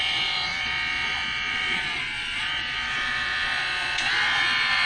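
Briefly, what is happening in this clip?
Cordless barber hair clipper running.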